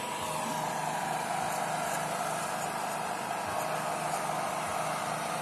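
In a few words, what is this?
RC plane motor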